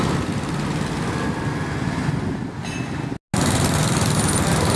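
Small motorcycle engine running as it tows a heavily loaded cart through street traffic. The sound drops out for an instant about three and a half seconds in and comes back louder.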